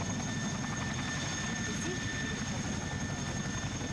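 Aircraft engines running steadily: a low, rapidly pulsing rumble with a steady high whine above it.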